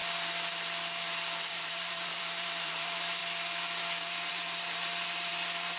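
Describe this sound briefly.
Countertop blender running on high, grinding cracked corn into cornmeal: a steady motor whine over a constant hiss.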